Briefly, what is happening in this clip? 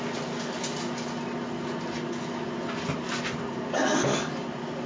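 Shower curtain rings clicking and rattling against a metal shower rod as a curtain is hung on it.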